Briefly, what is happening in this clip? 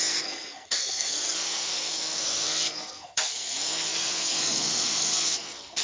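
Pressure washer running, its jet spraying onto algae-covered pond rocks and water.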